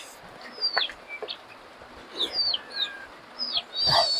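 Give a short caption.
Birds calling: many quick falling chirps and several longer, high, even-pitched calls.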